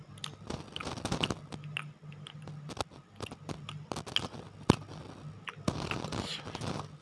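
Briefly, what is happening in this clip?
Close-miked chewing and crunching of a deep-fried, batter-coated pakoda.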